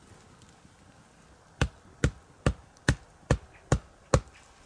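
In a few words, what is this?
chopping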